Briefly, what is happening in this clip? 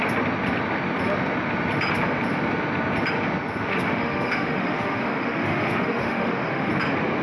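Machinery of a 500 g block-yeast production and packaging line running steadily.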